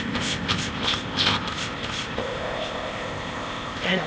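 Hand trigger-spray bottle squirting liquid onto a car's paint in quick pumps, about four or five a second, stopping a little over two seconds in; a steady low hum runs underneath.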